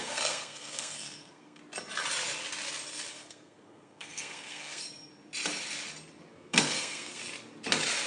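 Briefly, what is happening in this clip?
Coffee beans being stirred on a metal baking tray with a perforated metal spatula.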